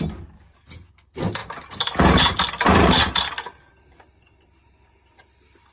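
Two-stroke McCulloch Mac 10-10 chainsaw being pull-started: a few short yanks on the starter cord, then the engine fires, a pop, about two seconds in, runs for about a second and a half and dies.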